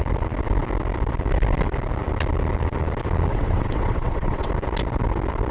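Loud, steady road and engine rumble inside a moving car, picked up by a dashcam microphone, with several faint clicks between about one and a half and four and a half seconds in.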